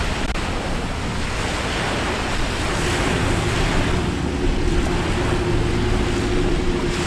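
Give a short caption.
Wind buffeting the microphone and waves washing in repeated surges.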